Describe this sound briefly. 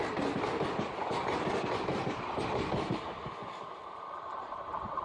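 Indian Railways train coaches rolling past, their wheels clicking rapidly over the rail joints.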